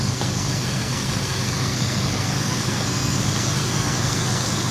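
Steady hum of road traffic, an even, unbroken rumble with no single vehicle standing out.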